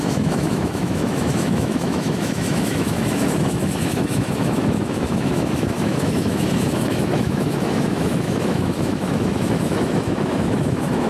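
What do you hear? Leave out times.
Steam-hauled train running at speed: a steady rumble and rush of wheels on the rails, with wind on the microphone.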